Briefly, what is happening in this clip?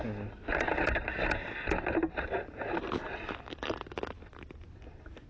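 Camera handling noise: the camera is picked up and moved.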